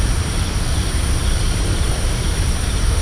新龍路599號, Xinlong Rd., Xinpu Township - Dog sounds
early morning, Dog sounds, Frogs, Insects, stream, Binaural recordings, Sony PCM D100+ Soundman OKM II
Xinpu Township, Hsinchu County, Taiwan